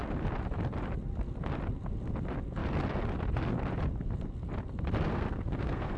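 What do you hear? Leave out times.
Wind buffeting the microphone of a Cycliq bike camera on a road bike moving at about 32–35 km/h.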